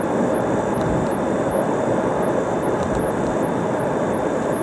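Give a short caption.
Steady road noise of a car cruising on a highway, heard from inside the cabin: tyres on asphalt and the running engine, holding an even level.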